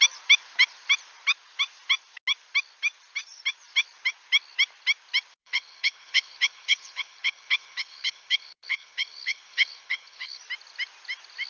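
Black-winged stilt calling: a long run of short, sharp, high yelping notes, about four a second.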